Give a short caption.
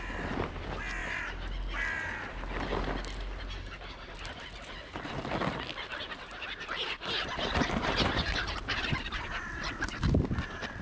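Crows and gulls calling.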